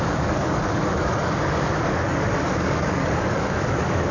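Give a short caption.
Waterfall: water rushing steadily down sloping rock ledges into a pool, a constant loud rush of water.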